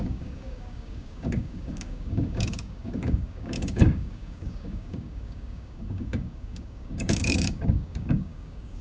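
A homemade tool clicks and knocks against the fuel pump module's retaining ring as it is worked to seat the pump evenly in the tank. Irregular knocks come through most of the time, with a short scraping rasp about three-quarters of the way through.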